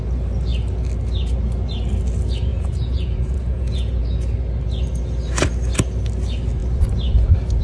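A small bird chirping over and over, short falling chirps about twice a second, which stop about four and a half seconds in. Two sharp clicks follow about a second later, over a steady low rumble.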